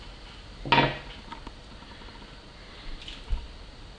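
Small metal hand tools and tackle being handled on a table: a few light clinks and a dull knock about three and a half seconds in, as crimping pliers are put down and a hook picked up. A brief vocal sound about a second in.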